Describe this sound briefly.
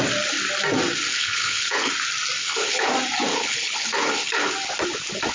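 Chopped garlic, onion and chili sizzling in oil in a frying pan, with a wooden spatula scraping and tapping against the pan as it stirs.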